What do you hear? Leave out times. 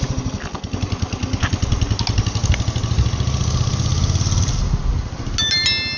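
Royal Enfield single-cylinder motorcycle riding away.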